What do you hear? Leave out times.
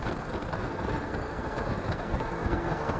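Yamaha DragStar Classic's V-twin engine running at a steady cruise while the motorcycle is ridden along the road, mixed with wind buffeting on the microphone. No sharp revving or gear changes stand out; the engine note drifts only slightly.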